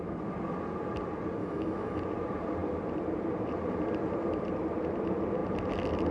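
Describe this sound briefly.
Car driving on a city road, heard from inside the cabin.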